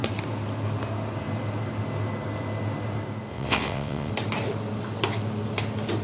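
A metal spoon clicking and scraping against a large aluminium pot as soaked sella rice is stirred into the lamb sauce, with a few light clicks and one sharper knock about three and a half seconds in, over a steady low hum.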